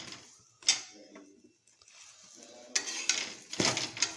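Metal spatula knocking and scraping against a tawa while a paratha is turned and lifted off the griddle: a sharp clank about half a second in, then a quick run of scrapes and knocks near the end.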